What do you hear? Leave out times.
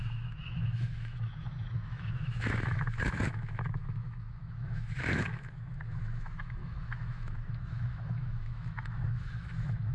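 Wind rumbling on the microphone of a small sailing dinghy under way, with water sloshing and splashing against the hull and several sharper splashes.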